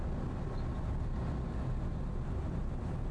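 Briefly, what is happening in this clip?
Car driving on the road: steady engine and road rumble.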